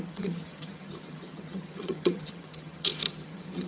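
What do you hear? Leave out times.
Small plastic handling noises and clicks as a blade cuts the thin reflector sheet along the LCD panel's lamp edge and the sheet is peeled away.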